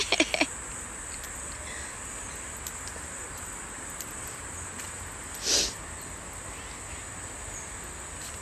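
A steady, high-pitched insect chirring, with a few short voice sounds near the start and another brief one about five and a half seconds in.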